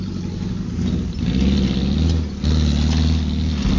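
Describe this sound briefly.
Suzuki off-road jeep's engine pulling under load on a dusty dirt track.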